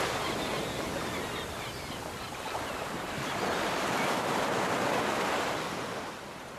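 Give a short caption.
Surf breaking on a sandy beach.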